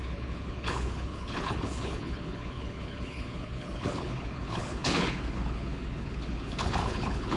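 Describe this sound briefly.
Wayne Curbtender side-loader garbage truck working a curbside cart with its automated arm: engine running steadily.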